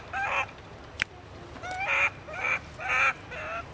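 Young macaque crying in a series of about six short, wavering squeals, a sign of a baby wanting attention. A single sharp click about a second in.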